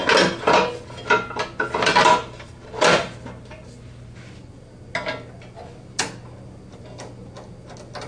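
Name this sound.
ratchet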